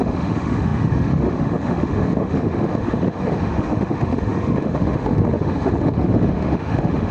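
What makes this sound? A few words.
truck engine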